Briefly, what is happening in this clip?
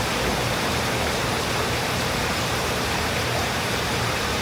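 Steady rush of water flowing through a landscaped, rock-lined stream, with a low steady hum underneath.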